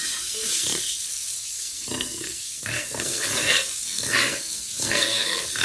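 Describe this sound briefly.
Water spraying from a hose onto a pig, a steady hiss.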